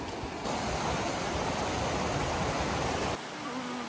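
Rushing creek water tumbling over rocks, a steady full hiss that turns thinner and lighter a little over three seconds in.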